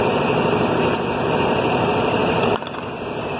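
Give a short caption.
Steady mechanical hum and hiss, with a few light clicks and small knocks.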